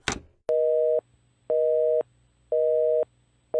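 Two short clicks, then a telephone busy signal: a two-tone beep, half a second on and half a second off, repeating three times.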